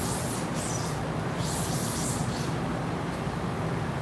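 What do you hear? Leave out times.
Steady low machine hum with a hiss that comes and goes, in a workshop.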